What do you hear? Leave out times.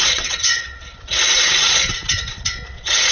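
Manual chain hoist being hauled by its hand chain, ratcheting and rattling as it winches a hydrangea stump out of the ground.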